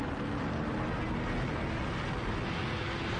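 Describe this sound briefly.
Triumph Street Triple's inline-three engine pulling hard out of a corner.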